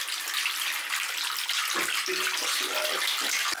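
Water running from the tap into a bathtub as it fills, a steady hiss throughout with a brief dip near the end.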